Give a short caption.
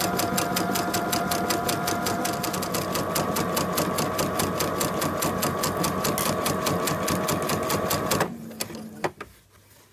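Computerised sewing machine sewing a straight seam at a short stitch length: a steady motor hum with rapid, even needle strokes.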